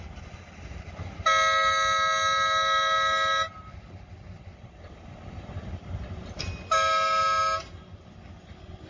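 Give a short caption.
Locomotive air horn sounding a chord of several notes in the grade-crossing pattern.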